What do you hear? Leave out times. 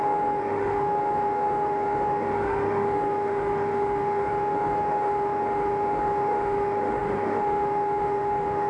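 A machine running steadily: a constant rushing hum with a steady whine that holds one pitch throughout.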